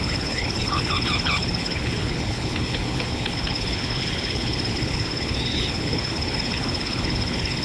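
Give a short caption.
Natural bush ambience: a steady high-pitched insect trill that fades in and out, with a fainter pulsing trill above it, and scattered short bird chirps over a low background hiss.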